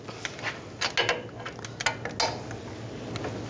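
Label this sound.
torque wrench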